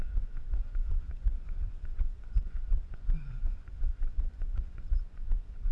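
A runner's footfalls on asphalt jolting a body-worn camera in a steady rhythm of thuds, about three a second, with wind buffeting the microphone.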